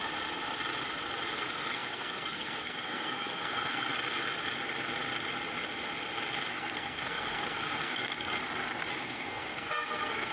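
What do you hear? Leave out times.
DFG-250E edge floor grinder running, its motor spinning the grinding disc along a concrete edge, together with the dust extractor drawing through its hose: a steady mechanical whine made of several steady tones.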